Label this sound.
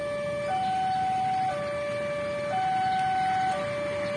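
crossing alarm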